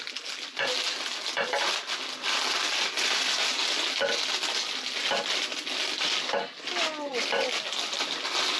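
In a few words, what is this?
plastic packet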